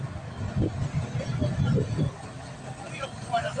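Engine and road noise of a moving vehicle, heard from inside the cab as a steady low rumble with uneven pulses. A man's voice comes in near the end.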